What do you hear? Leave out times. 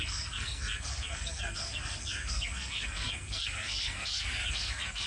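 Jungle bush quail call.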